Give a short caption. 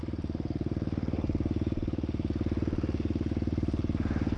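Enduro motorcycle engine heard close from on board the bike.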